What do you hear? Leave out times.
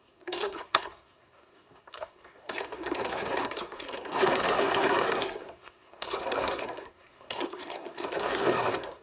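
Bernina 440 QE electric sewing machine stitching through a thick coiled fabric rope.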